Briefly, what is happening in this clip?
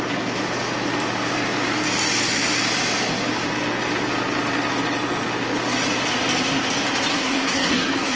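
Steady machine noise: a continuous mechanical drone with a low hum and hiss, even in level throughout.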